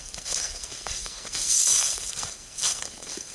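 Footsteps crunching through snow and dry brush close to the microphone, an irregular run of crunches with a sharp click about half a second in.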